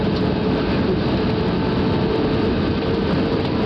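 Airbus A320 jet engines heard from inside the cabin during a go-around after an aborted crosswind landing: a loud, steady roar with a steady whine above it.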